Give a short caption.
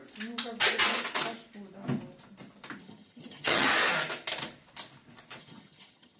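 Packing tape pulled off the roll in about four long, rasping rips as a plastic bag of Lego is wrapped, with the bag's plastic crinkling. Voices and laughter come between the rips.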